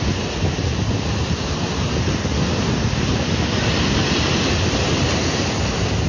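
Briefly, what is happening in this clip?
Steady wind buffeting the microphone outdoors, a continuous rushing rumble.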